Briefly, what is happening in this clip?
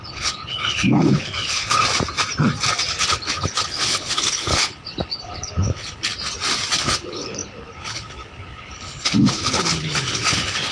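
Dry leaves and grass rustling and crackling as a young dog paws and mouths at a tabby cat during rough play.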